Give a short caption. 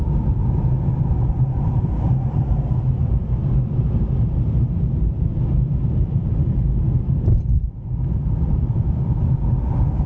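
Car driving on a city road, with the engine and tyres making a steady low rumble.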